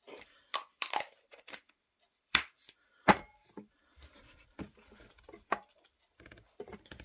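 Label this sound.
aerosol can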